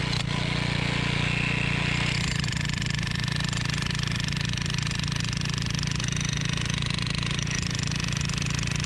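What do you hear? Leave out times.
Toolman LT5105 14-amp electric jackhammer hammering steadily without pause, its chisel bit breaking into an old concrete foundation.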